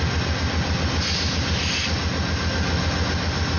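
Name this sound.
diesel locomotive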